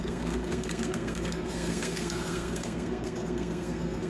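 Clear plastic film on a rolled diamond-painting canvas crinkling as the canvas is unrolled off its tube, with scattered light clicks and rustles that thin out after about three seconds.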